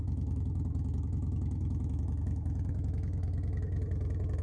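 Harley-Davidson Dyna's air-cooled V-twin idling steadily through an aftermarket exhaust, with a deep, even run of firing pulses.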